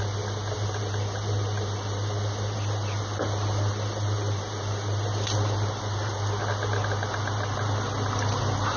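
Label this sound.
pottery wheel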